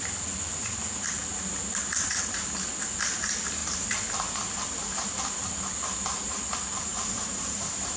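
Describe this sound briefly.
Rabbits munching leafy green stems.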